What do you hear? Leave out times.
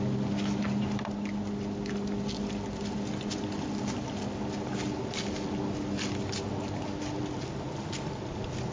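Whitetail buck's hooves stepping through dry leaves and grass: scattered crackles and rustles.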